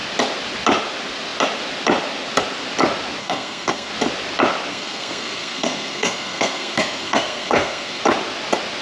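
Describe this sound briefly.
A hand tool striking a cedar log over and over.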